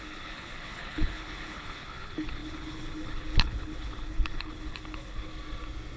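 Motorcycle running steadily on a rough road, with a steady low rumble of wind on the microphone. Two sharp knocks stand out, about one and three and a half seconds in.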